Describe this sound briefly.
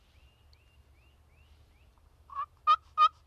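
Turkey yelping.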